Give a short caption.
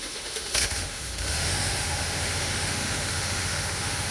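Tarragon ultralight's UL Power aircraft engine and propeller on a ground run. The sound drops out briefly.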